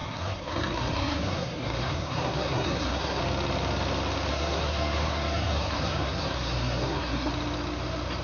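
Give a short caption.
Modified Belarus tractor's diesel engine working under load as it tries to pull a stuck, loaded trolley.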